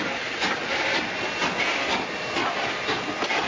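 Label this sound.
steam locomotive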